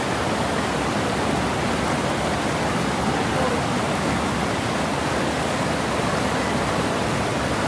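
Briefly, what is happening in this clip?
Water pouring over a concrete weir into a foaming pool below: a steady, even rush of falling, churning water.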